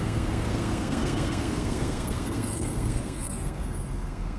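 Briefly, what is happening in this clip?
City buses and cars passing on a wet street.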